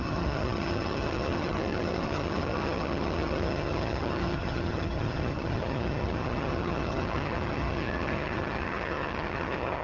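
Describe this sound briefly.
Boeing 737-800 jet engines whining as the airliner taxis close by, with high tones drifting slowly down over a steady rush.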